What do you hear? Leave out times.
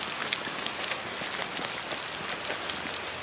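Sizzling Basin hot spring fizzing: a steady crackling sizzle of many tiny pops, like rain on a surface.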